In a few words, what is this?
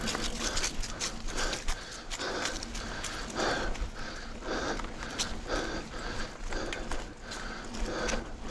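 breathing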